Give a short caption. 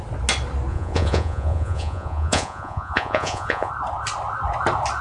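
Sharp metal clinks and knocks from handling a tin can, its lid and steel brake shoes on a metal workbench.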